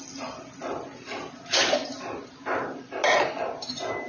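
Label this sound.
pouring water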